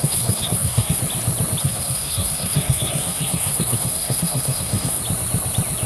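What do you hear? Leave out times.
An engine idling steadily with a low, even hum.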